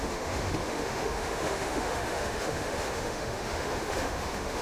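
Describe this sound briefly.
Steady rushing of canal water pouring out of a large spill pipe into the river.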